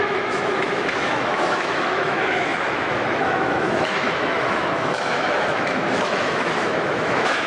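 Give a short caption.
Ice hockey play in an indoor rink: a steady haze of skate and crowd noise broken by frequent sharp cracks and thuds of sticks and puck against the ice and boards.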